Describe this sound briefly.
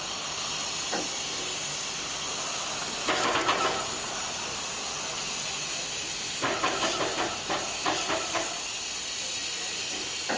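Welshpool & Llanfair Railway's No. 8 Dougal, a small Barclay 0-4-0 tank engine, shunting carriages with a steady hiss of escaping steam. About six short spells of rapid exhaust beats break in as its driving wheels slip.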